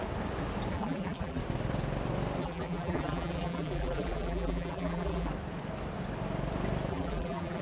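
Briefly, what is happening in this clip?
Rental go-kart engine running hard as the kart laps, heard close from a helmet-mounted camera, its note rising and falling a little with the throttle through the corners.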